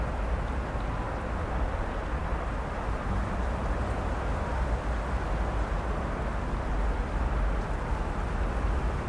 Innsbruck, Waltherpark am Inn Österreich - Frühling am Inn
waltherpark, vogelweide, fm vogel, bird lab mapping waltherpark realities experiment III, soundscapes, wiese, parkfeelin, tyrol, austria, walther, park, vogel, weide, fluss, vogel, wasser, inn, wind in blättern, flussgeräuschanpruggen, st.
Innsbruck, Austria, 12 March